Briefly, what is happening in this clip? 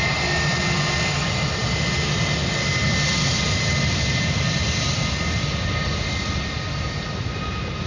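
Boeing 737 MAX 8's CFM LEAP-1B turbofan engines at takeoff thrust during the runway roll. A loud, steady jet rumble carries a high fan whine that slowly drops in pitch as the jet passes.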